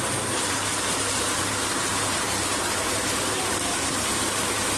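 Chicken pieces sizzling steadily in a pan as they cook in the juices they have started to release, an even continuous hiss.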